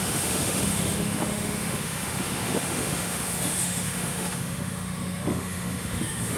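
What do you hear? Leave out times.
Motorcycle engine running at a steady cruise while riding, with a constant low hum, wind noise and occasional short buffets.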